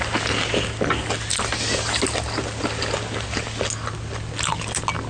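Close-miked biting and chewing of a crispy fried vegetable spring roll (lumpiang gulay): irregular sharp crunches, a few louder ones around the middle and near the end.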